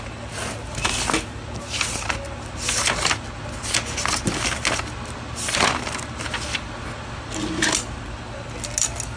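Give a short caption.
Pens and pencils clicking and rattling inside a mesh pencil pouch as a hand rummages through it, in irregular light clatters over a faint steady hum.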